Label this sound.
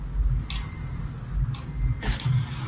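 computer mouse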